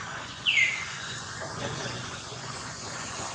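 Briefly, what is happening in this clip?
Outdoor ambience with birds.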